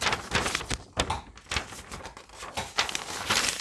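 Paper sewing-pattern instruction sheet rustling and crackling in irregular bursts as it is picked up and handled.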